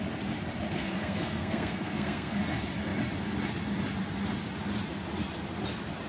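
Mixed freight train cars rolling past: a steady rumble of steel wheels on rail, with irregular faint clicks from the wheels over the track.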